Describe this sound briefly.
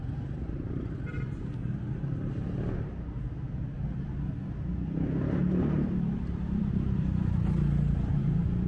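City street traffic at night: a steady hum of engines and tyres.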